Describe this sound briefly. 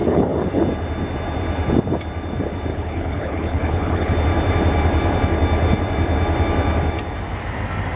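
A consist of diesel-electric locomotives running past close by: a deep engine drone and the rolling noise of wheels on rails.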